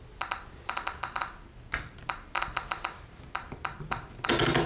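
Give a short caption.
SV500 Geiger counter clicking from its loudspeaker as the SBT-10 probe counts a radioactive sample: irregular sharp clicks, often in quick runs of several.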